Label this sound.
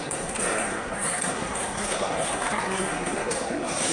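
table tennis ball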